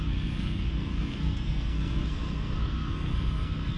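Domestic cat purring right at the microphone, a steady low rumble.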